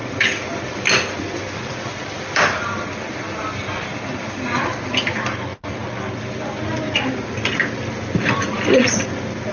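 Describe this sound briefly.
Eggs cracked into a stainless steel pan of simmering tomatoes and onions, with a wooden spoon working in the pan.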